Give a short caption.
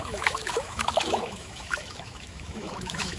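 Water trickling and splashing in a continuous, irregular patter, with occasional low rumbles.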